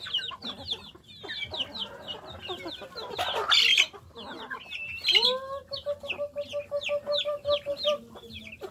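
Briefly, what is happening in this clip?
A flock of chickens clucking, with four long drawn-out crows from roosters at different pitches.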